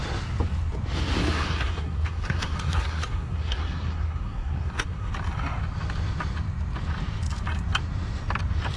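Handling noise of rope, a metal clip and air hose: a rustle in the first couple of seconds, then a string of small, sharp clicks and clinks at irregular intervals, over a steady low rumble.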